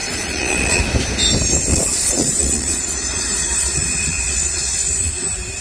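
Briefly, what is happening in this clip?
Steel wheels of a train's ballast hopper cars rolling past on a curve, with steady high-pitched wheel squeal over the rumble of the wheels on the rail.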